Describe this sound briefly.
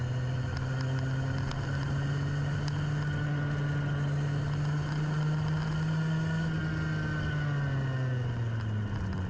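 Go-kart engine heard from on board, running steadily under load.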